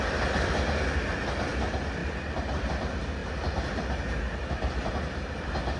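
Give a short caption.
Freight train passing through the station, wheels clattering rhythmically over the rail joints.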